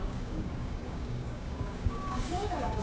back street. impatient cat waiting to be let inside. a whistling man working nearby. sounds of tourist activity coming from the "main" street.